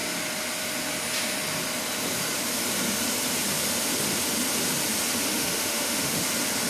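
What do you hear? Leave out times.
A 30 kg chocolate melanger running, its electric drive turning the stainless drum as it grinds cocoa shells: a steady whirring grind with a thin, faint high whine over it.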